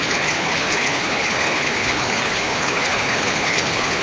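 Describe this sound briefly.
Steady rain falling on foliage, grass and paving stones.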